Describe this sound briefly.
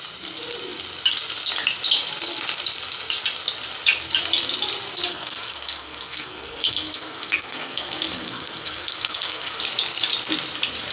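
Pakora batter fritters deep-frying in hot oil in a steel pot: a steady sizzle thick with small crackling pops.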